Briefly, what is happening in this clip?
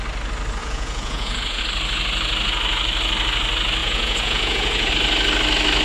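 Mercedes-Benz Actros 2548 tractor unit's 480 hp straight-six diesel idling steadily.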